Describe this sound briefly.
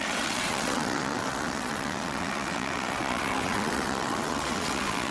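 Toy remote-control car running across a floor, with a steady, unbroken mechanical noise.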